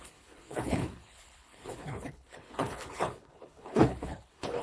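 Boxes and tools being handled and set down: a run of separate knocks and bumps, about half a dozen, with the heaviest thumps about three and a half seconds in and near the end.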